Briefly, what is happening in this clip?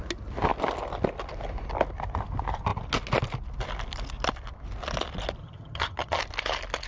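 Dry grass and twigs crunching and crackling in irregular bursts as someone moves through the brush at the water's edge, over a low rumble of wind on the microphone.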